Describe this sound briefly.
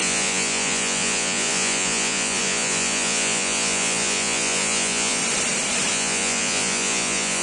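Tractor-driven paddy thresher running under load: a loud, steady mechanical din of the threshing drum and cleaning fans, mixed with the tractor's diesel engine working.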